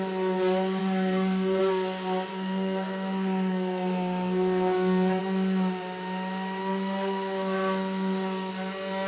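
Random orbital sander running at a steady pitch as it sands the gelcoat face of a glass-fibre panel, its motor hum wavering slightly as it is pressed and moved over the surface.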